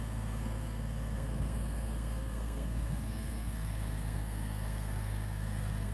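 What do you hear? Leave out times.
Engine of a truck-mounted water-well drilling rig running steadily, its low hum shifting a few times.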